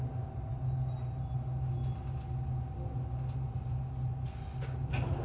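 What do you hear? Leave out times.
Alstom Metropolis metro train running through a tunnel, heard from inside the car: a steady low rumble with a constant tone over it and scattered knocks.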